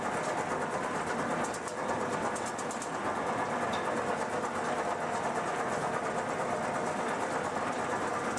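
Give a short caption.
Olive mill machinery running: the intake hopper and conveyor carrying olives, a loud, steady mechanical din with light rattling on top.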